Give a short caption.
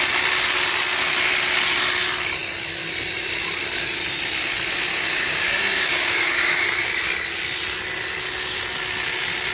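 Handheld electric sheep-shearing clipper running steadily as its blades cut through a sheep's fleece: a constant motor hum under a loud hiss.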